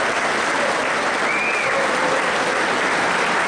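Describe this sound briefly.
A large audience applauding steadily, a long unbroken round of clapping.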